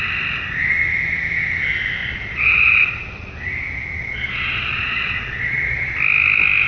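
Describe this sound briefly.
A chorus of frogs calling at a pond.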